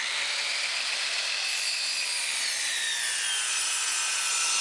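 Ryobi 10-inch miter saw running at full speed with a high whine, its blade pulled down to make a square crosscut through a wooden board from about one and a half seconds in. The whine sinks slowly in pitch as the blade works through the wood.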